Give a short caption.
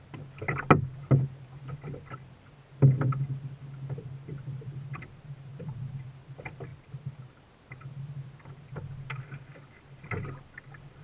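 Water sloshing around a boat, with a steady low hum and many irregular knocks and clicks.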